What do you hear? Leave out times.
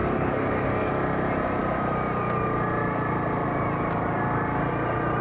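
Motorcycle engine running at a steady pitch while riding along the road.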